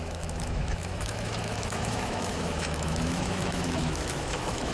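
Snowplow pickup truck's engine running steadily at low revs as it drives through deep snow, with a scattered crackle of snow being pushed and crunched by the plow blade and tyres.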